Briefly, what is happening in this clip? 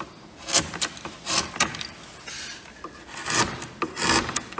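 Hand carving chisel cutting into a wooden relief panel.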